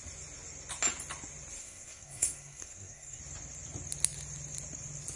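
About four light clicks and taps as hands handle the purple strip along the aluminium edge of a black HPL-covered plywood hardcase panel, two of them close together past the middle, over a steady low hum.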